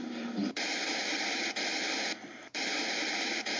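Loud static hiss in a played-back audio recording: two abrupt bursts, each about a second and a half long, with a short break between, after a drawn-out 'euh' at the start.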